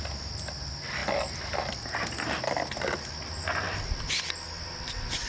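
A rag scrubbing the soapy, knobby tread of a mountain-bike tyre in several short rubbing strokes. Crickets chirp steadily behind it.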